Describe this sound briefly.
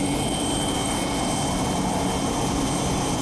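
Air ambulance helicopter running on the ground: a steady engine whine and rotor noise with thin high tones held throughout.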